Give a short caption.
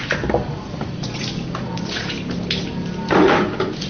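Water dripping and splashing off a screen-printing screen just after its exposed emulsion stencil has been sprayed out. Scattered drips.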